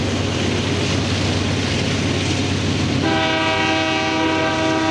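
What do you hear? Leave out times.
Union Pacific diesel freight train running past with a steady engine drone and rolling rumble.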